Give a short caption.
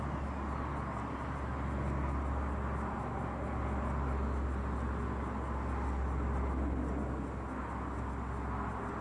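Wind buffeting the microphone: a steady low rumble with a rushing hiss above it, swelling and easing a little.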